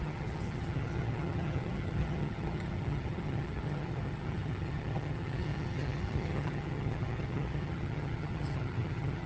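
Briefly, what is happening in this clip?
Cabin noise of a Boeing 777-300ER taxiing on the ground, heard from inside the passenger cabin: a steady low rumble from its GE90 engines at taxi power with a steady hum over it, and two faint clicks.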